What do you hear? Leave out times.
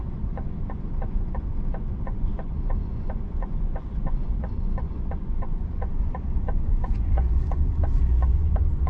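Heavy truck's diesel engine idling, heard from inside the cab as a steady low hum with a fast, even ticking, while rain falls on the cab.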